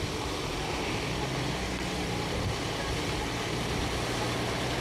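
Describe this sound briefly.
Vehicles fighting for grip in slushy snow.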